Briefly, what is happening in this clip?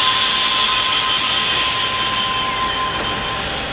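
Tangara electric train's doors closing for departure.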